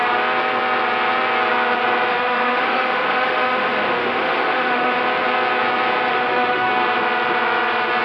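Quadcopter drone's motors and propellers humming steadily while it hovers, a whine of several pitches that shifts slightly partway through.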